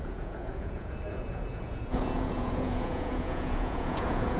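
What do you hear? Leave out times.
Low steady rumble of a motorcycle.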